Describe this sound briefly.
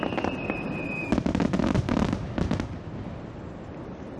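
Aerial fireworks bursting: a whistle falls in pitch and a few single sharp cracks go off.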